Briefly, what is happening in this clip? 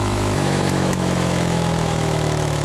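Coleman CT200U minibike's 196cc single-cylinder engine running through an open header pipe in place of the stock muffler, on a full-throttle top-speed run.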